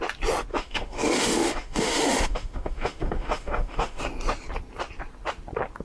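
Crisp crunching and chewing of baby corn, a run of short sharp bites and chews, with a longer rustling scrape about a second in.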